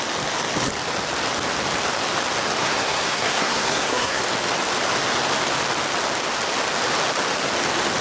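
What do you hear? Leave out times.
Heavy rain falling steadily, a dense even hiss.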